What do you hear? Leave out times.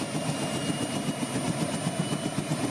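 Allison Model 250 (T63) turboshaft display engine, a sectioned unit, spinning up.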